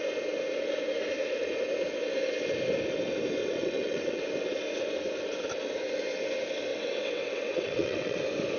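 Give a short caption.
Vortex Tornado 4-inch venturi dredge running, heard underwater: a steady rushing hum as water and magnetite sand are sucked into the nozzle, with a few dull low thumps.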